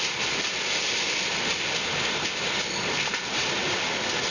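Old Chevy pickup truck pushing into a small shed: the engine runs under load over a steady rattling, scraping and crunching of the shed's sheet metal and wood.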